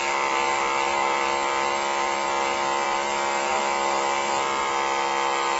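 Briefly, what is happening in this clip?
Remington beard trimmer running with a faint, steady buzz as it trims along a sideburn.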